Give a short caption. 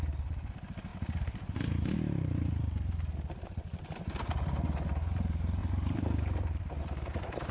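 Dirt bike engine at high revs.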